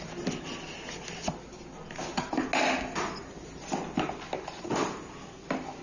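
A cardboard smartphone box being handled and opened: rustling, scraping and light knocks of cardboard, with one sharp knock about three seconds in as the lid comes off. A plastic-wrapped phone is slid out of the box near the end.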